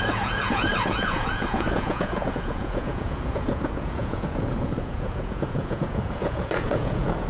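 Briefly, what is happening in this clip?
Emergency vehicle siren sounding in city traffic.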